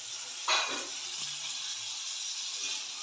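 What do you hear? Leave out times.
Marinated tilapia (jilebi fish) pieces sizzling steadily in hot oil in a pan.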